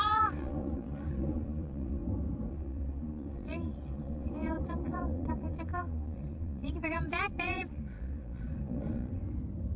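A woman's high-pitched wordless voice: a short loud exclamation at the start, a run of brief high sounds a few seconds in, and three quick rising notes a little later. Under it all is a steady low background rumble.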